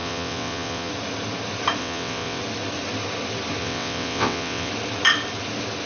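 Gravy simmering in a frying pan on a gas burner, a steady hiss, as whole fried cauliflower heads are slid into it with a wooden spatula. Three light knocks of the spatula and plate against the pan: about one and a half seconds in, then twice close together past the middle, the last with a short ring.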